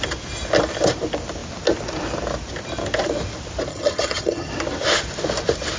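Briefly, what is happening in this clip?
Scattered small clicks, ticks and scrapes as a small screwdriver works screws inside an opened Xbox Series X and hands handle its plastic and metal parts.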